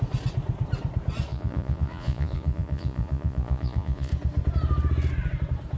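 Motorcycle engine running as the bike is ridden, its exhaust a low, even, rapid pulsing that grows a little louder past the middle.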